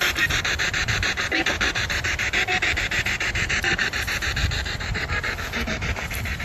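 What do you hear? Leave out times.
Spirit box scanning radio stations, giving a steady rush of choppy static.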